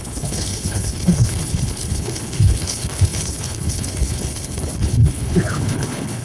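Butter-fried salmon fillets sizzling steadily on a small metal plate over a gas-canister camp stove, which the cook suspects is starting to stick and scorch. A few dull low thumps sound over it, the loudest about four and a half seconds in.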